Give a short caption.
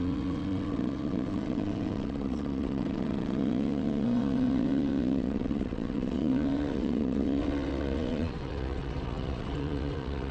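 KTM motorcycle engine running under way, its pitch climbing and dropping again and again as the throttle opens and closes and the gears change.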